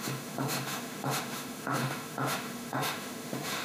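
Red pencil scratching across paper in short, quick strokes, crossing out entries on a printed list, about two strokes a second; faint.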